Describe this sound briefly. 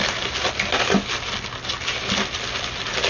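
Plastic cover being peeled off a hardcover book, crinkling and crackling irregularly.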